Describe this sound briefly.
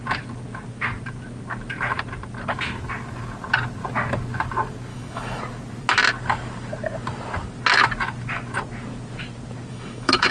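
Handling noise: scattered clicks, knocks and light clinks of small tools and parts being picked up and set down.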